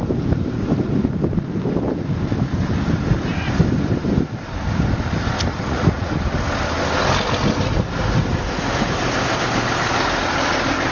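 Vintage heavy tow truck's engine rumbling as the truck drives slowly past at close range, growing fuller as it goes by about two-thirds of the way through, with antique fire engines running behind it.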